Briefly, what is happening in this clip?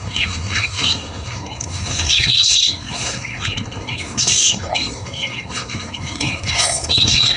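Budgerigars chattering, chirping and squawking in irregular bursts of high calls.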